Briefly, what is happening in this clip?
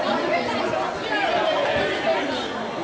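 Many people talking at once in a gymnasium hall, a steady babble of overlapping voices with no single voice standing out.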